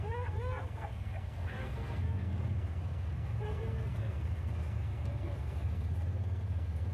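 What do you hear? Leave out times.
Honda Pioneer 1000 side-by-side running steadily with a low engine rumble as it drives through a creek, with water splashing around the wheels.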